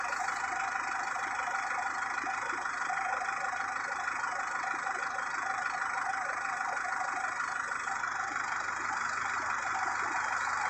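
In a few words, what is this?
tractor engine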